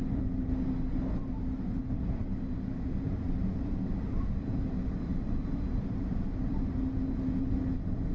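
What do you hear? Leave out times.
A JR West 225 series 100-subseries electric train running: a steady rumble of wheels on rail with a low hum, and a few faint knocks.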